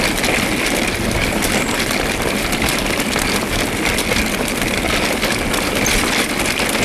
Walking around with a baby buggy. recorded with a h4n
Ulm, Germany, 26 September 2012